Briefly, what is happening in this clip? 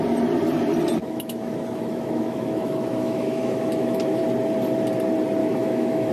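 Steady drone of workshop machinery with a constant high whine running through it.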